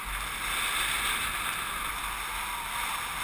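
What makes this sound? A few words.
wind noise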